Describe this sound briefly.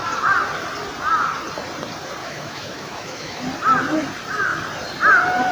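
Crow cawing: about eight short caws, mostly in pairs.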